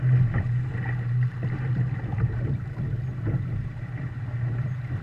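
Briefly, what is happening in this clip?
Wind and water rushing past a Viper 640 sailboat under sail, with a steady low rumble of wind over the deck-mounted camera. Short knocks come now and then as the hull meets waves.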